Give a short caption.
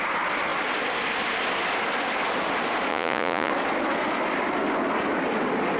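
Jet noise from a formation of BAE Hawk T1 jets flying past overhead.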